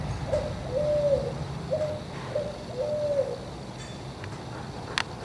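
A bird calling in a repeated phrase of two short notes and a longer one, given twice, falling silent about three and a half seconds in. A single sharp click follows near the end.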